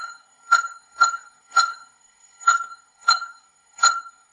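Honeywell Vista alarm keypad beeping once for each key press as a code is keyed in: seven short, sharp beeps at an uneven pace, four fairly quick ones, a pause, one more, then two.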